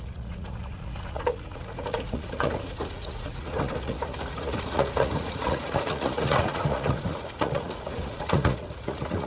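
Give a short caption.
Dump truck unloading rock.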